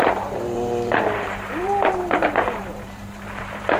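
Aerial fireworks shells bursting at a distance: a string of sharp bangs, a quick cluster of crackles about two and a half seconds in, and the loudest double bang near the end.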